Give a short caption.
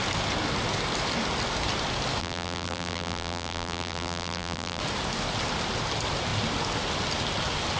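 Heavy rain pouring steadily onto a street, a constant even hiss with a few sharper taps of drops landing close by.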